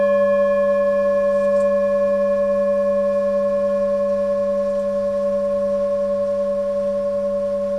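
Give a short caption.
A hand-held 17.5 cm five-metal singing bowl, with a fundamental near 189 Hz, ringing with a low tone that pulses in a slow wobble over several higher overtones.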